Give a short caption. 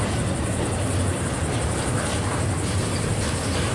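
Double-stack intermodal well cars of a long freight train rolling past slowly under a slow order: a steady rumble of steel wheels on rail with faint, frequent clicks.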